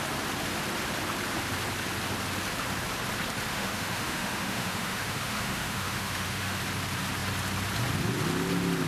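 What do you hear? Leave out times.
Fountain water splashing steadily into its basin, an even rush of falling water.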